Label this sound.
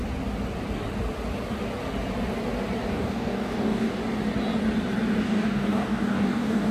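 subway train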